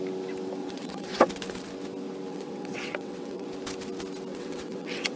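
Freshly milled walnut slabs being handled and stacked: one sharp wooden knock nearly one and a half seconds in, then a few lighter knocks and scrapes of wood on wood. A steady low hum runs underneath.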